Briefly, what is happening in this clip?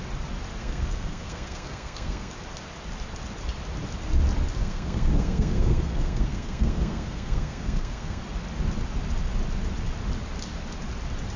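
Steady rain falling, with two rolls of thunder.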